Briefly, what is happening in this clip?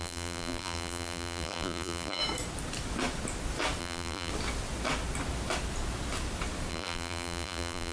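Close-up chewing of a mouthful of stir-fried beef brisket and bean sprouts: soft, irregular crunches and clicks.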